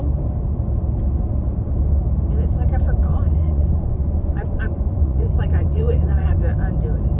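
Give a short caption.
Steady low road and engine rumble inside the cabin of a moving SUV, with a woman talking over it throughout.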